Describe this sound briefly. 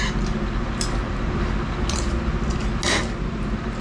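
Metal spoon and fork clinking and scraping against a plate and a stainless steel bowl during a meal: about eight sharp, irregular clinks over a steady low hum.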